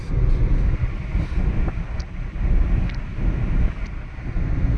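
A car driving at speed, heard from inside the cabin: a steady low road rumble with uneven wind buffeting on the microphone.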